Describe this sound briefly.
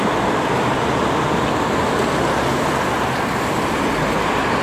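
Steady, even rushing background noise with no distinct events, of the kind of road traffic.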